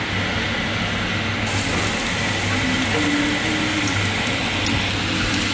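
Hot cooking oil sizzling in a nonstick frying pan, a steady hiss that turns brighter about one and a half seconds in as minced garlic goes in to fry. Near the end a spatula starts stirring the garlic and the sizzle gets louder and sharper.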